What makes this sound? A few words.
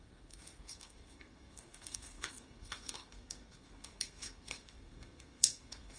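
paper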